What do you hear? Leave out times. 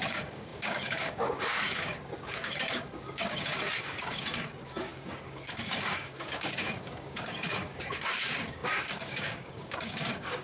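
Biscuit-cutting machine running, cutting dough onto steel baking trays: rapid, irregular metallic clattering and clinking over a steady low motor hum.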